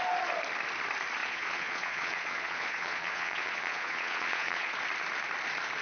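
Applause from the audience and the cast on stage: steady, dense clapping, with a voice briefly heard at the very start.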